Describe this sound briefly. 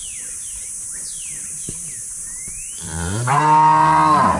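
Cattle mooing.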